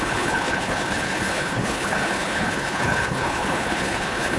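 Hardinge VMC-1000-II vertical machining center running: a steady mechanical hum and rush with a thin high whine held on one pitch.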